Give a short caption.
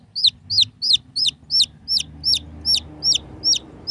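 Day-old Jersey Giant/black onyx chick peeping.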